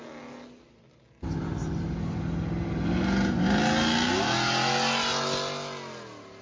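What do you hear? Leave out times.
Car engines accelerating hard past one after another.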